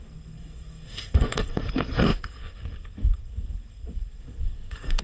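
Low rumble, then a cluster of thumps and clicks about one and a half seconds in, with a few more scattered knocks later.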